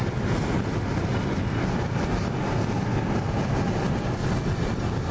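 Steady road and wind noise inside a Chevrolet car's cabin, driving at highway speed, with a deep low rumble under it.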